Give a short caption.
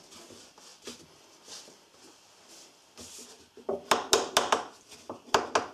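Workbench handling clatter: scattered knocks, taps and scrapes of wood and metal as a wooden shooting board is positioned and fixed to the bench with a bar clamp.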